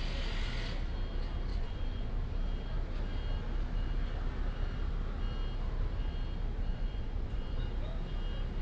Zhongshan Rd., Central Dist., Taichung City - Next to the bus station
Next to the bus station, Traffic Sound